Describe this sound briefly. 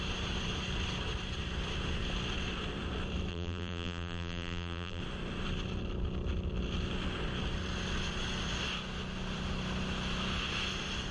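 Motorcycle engine running at a steady cruising speed, with heavy wind rush over a helmet-mounted microphone.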